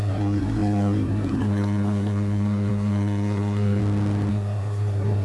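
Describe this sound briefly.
Turboprop airliner's engine and propeller running at climb power, heard from inside the cabin as a loud, steady, deep drone with a low hum and a fainter hum an octave above.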